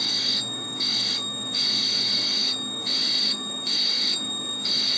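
Logic probe beeper sounding a single high tone that switches on and off six times, in stretches of about half a second to a second. The tone follows the probed blue-1 data bit at the video DAC as it toggles between high and low.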